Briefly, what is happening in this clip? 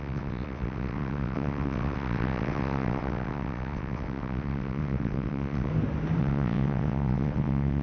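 Street traffic.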